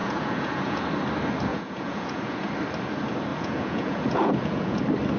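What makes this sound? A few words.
traffic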